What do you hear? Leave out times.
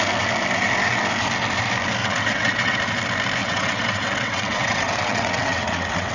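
3D-printed magnetically levitated pulse-motor rotor spinning and making a loud, steady racket.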